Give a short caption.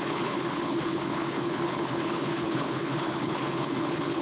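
Diamond wire saw running steadily as its wire cuts through a stone block under streams of cooling water. It makes a constant loud hiss with a few steady machine tones underneath.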